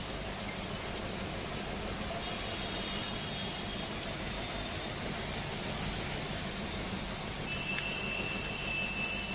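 Steady background noise of a fish shop: aquarium water and aeration bubbling, mixed with road traffic from the street outside.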